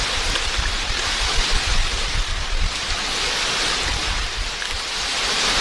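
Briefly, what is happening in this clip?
Steady outdoor hiss of wind and surf, rising and falling in slow swells.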